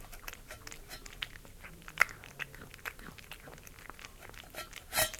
Katze schmatzt und leckt Schüssel aus
Cat eats smacking and licking out bowl